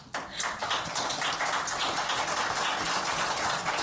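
Audience applauding: many hands clapping quickly and densely, a steady patter of overlapping claps.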